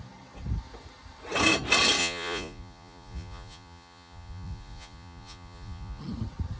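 Bosch cordless drill boring into rusty steel box section: a loud rasping burst about a second in, lasting about a second, then a few sharp clicks as the drill and chuck are handled.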